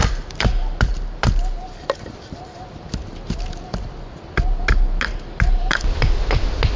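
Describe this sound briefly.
A knife chopping into a piece of wood in sharp knocks.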